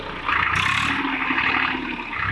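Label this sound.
tractor engine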